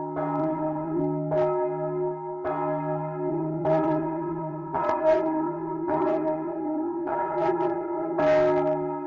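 Large church bell swung and rung at close range in its bell chamber: the clapper strikes about once a second, nine strokes in all, over a steady ring that hangs on between strokes. Heard from right beside the bell, it is too loud for the camera's microphone.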